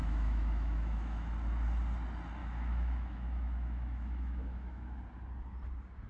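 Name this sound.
vehicle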